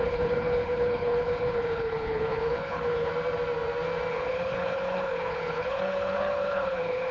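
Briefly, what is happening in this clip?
Electric motors and propellers of an iFlight Nazgul FPV quadcopter whining, heard through the action camera mounted on it, the pitch wavering up and down with the throttle.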